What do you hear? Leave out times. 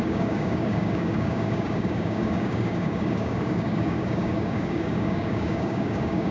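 Cabin noise of a Boeing 737-800 climbing out after takeoff: its CFM56-7B engines and the airflow make a loud, steady hum, with a couple of steady tones running through it.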